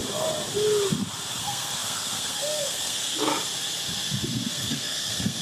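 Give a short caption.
Outdoor ambience.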